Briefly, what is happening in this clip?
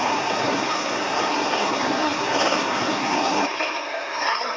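Electric hand mixer running steadily, its beaters whipping a thick cream-cheese and cream mixture in a bowl.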